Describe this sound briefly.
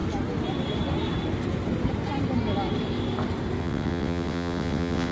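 Street traffic noise with a car engine running close by and people talking.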